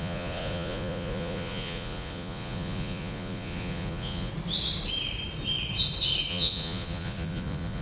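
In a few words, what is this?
songbird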